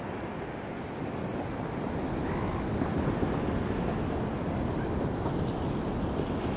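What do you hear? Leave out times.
Surf washing on the beach, a steady rushing noise that swells and eases, with wind buffeting the microphone.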